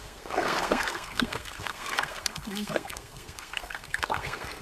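A hooked carp splashing and thrashing at the surface in shallow water close to the bank as it is played in, with a rush of water about half a second in and a run of short, sharp splashes after.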